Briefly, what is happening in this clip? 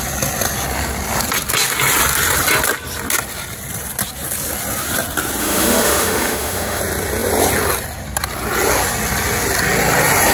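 Skateboard wheels rolling over a concrete skatepark surface, swelling as the board picks up speed, with several sharp clacks of the board's deck and wheels slapping down on the concrete.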